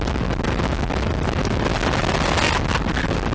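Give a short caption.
Roller coaster train running fast along its steel-topped wooden track, a steady loud rumble with heavy wind buffeting the on-ride microphone and a few brief sharp clacks.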